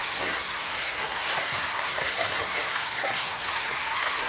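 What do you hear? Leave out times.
Steady rush of water from a pool's wall spillway pouring into the pool, with light splashing in the water.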